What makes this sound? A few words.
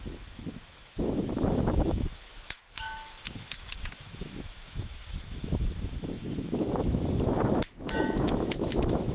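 rifle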